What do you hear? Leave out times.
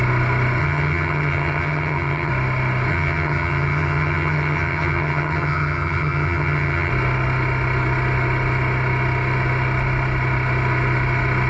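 ATV engine running steadily.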